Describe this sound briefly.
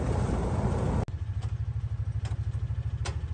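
A vehicle drives along a gravel road with a loud, rough rumble.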